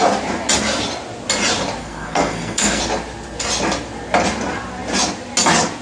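A spatula scraping and clanking against a kadai as food is stirred, in uneven strokes a bit under a second apart.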